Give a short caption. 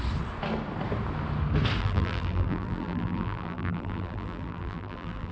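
Street ambience.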